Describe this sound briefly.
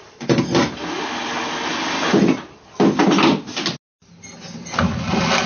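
Jute upholstery webbing rubbing and scraping as it is stretched taut over a chair's coil-spring seat with a webbing stretcher, in several rough strokes.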